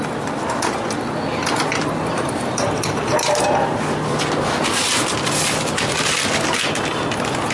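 Scattered light clicks, rattles and rustling of a scooter's rear brake cable and its metal fittings being handled and pushed through the body's inner linings, busiest in the middle.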